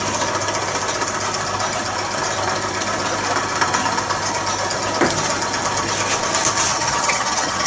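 Small vertical-axis model Stirling engine running steadily, its horizontal flywheel spinning, with a fast, even mechanical clatter. A sharp click stands out about four and a half seconds in, and a lighter one follows a second later.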